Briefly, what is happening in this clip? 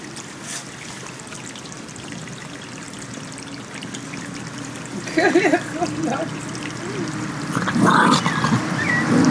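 Two Bolonka Zwetna dogs play-fighting on grass, mostly quiet.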